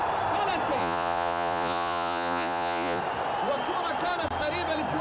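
Football stadium crowd noise: a dense roar of many voices, with individual shouts and calls rising and falling above it as an attack nears the goal.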